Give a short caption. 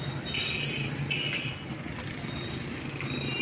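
Street traffic noise with a steady engine hum.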